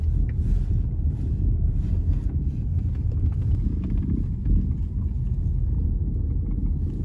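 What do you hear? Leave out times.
Volvo XC60 cabin rumbling steadily with road noise while driving, with faint, irregular clicks and knocks from the rear interior trim below the rear quarter window.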